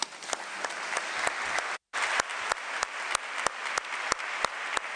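Audience applauding, with sharp individual claps standing out at a steady pace; the sound drops out completely for a moment about two seconds in.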